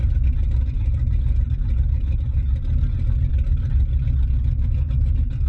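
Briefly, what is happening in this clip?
Motorboat engine running steadily at speed, a deep even rumble, with the wake churning and splashing behind the stern.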